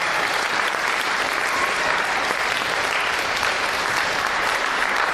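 Theatre audience applauding steadily, a dense even patter of many hands clapping.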